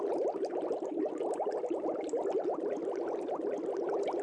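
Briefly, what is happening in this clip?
Air bubbles rising through aquarium water, bubbling steadily and densely with many small pops.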